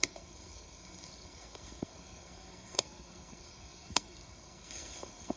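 Three sharp clicks of a push-button dimmer switch for LED strip lighting being pressed, spaced a second or more apart, with a couple of fainter ticks near the end.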